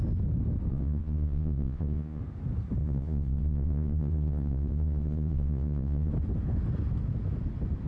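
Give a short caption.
Strong wind buffeting the camera microphone.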